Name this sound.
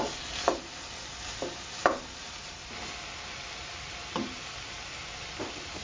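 frying pan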